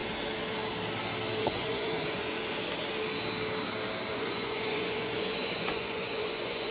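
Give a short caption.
Bissell CleanView Compact upright vacuum running steadily with a constant whine.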